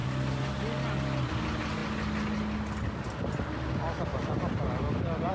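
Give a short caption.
Street traffic: vehicle engines running and cars passing, with voices in the background.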